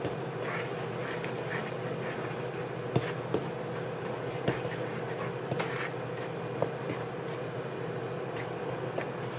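Wooden fork stirring dry flour in a mixing bowl: soft scraping with scattered light taps against the bowl, over a steady background hum.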